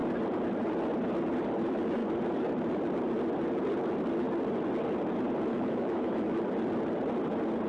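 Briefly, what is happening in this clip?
Steady, loud drone of engines and rushing air inside an airliner cabin in flight, with an even hum in the lower middle of the range.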